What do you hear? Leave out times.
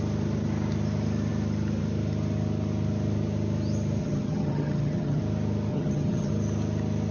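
A steady low motor hum made of several fixed tones, unchanging in pitch and level, with a few faint high ticks scattered over it.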